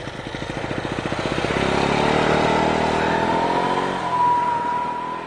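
Small motor scooter's engine pulling away: a fast putter that revs up into a rising whine, then holds and fades as the scooter rides off.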